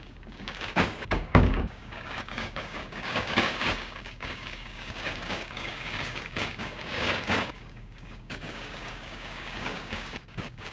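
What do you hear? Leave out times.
Plastic mailer bag crinkling and rustling in bursts as clothes are pulled out of it, with a few sharp knocks.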